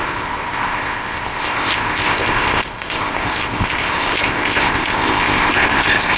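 Crunching and scuffing on gravel from a young pig moving about close by: a run of short clicks and scrapes that grows busier toward the end.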